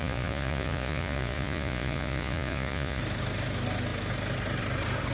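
Pickup truck engine idling: a steady low hum.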